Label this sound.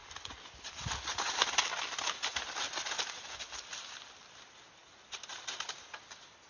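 bird wings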